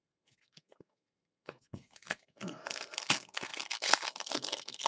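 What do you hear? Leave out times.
Crinkly silver foil wrapper of a Topps Chrome Update baseball card pack being crumpled and torn open by gloved fingers.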